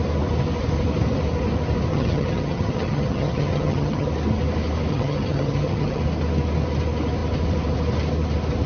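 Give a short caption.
AVR potato harvester, fitted with an onion pickup roll, running as it lifts onions: a steady low engine drone under the running conveyor webs, with a steady whining tone.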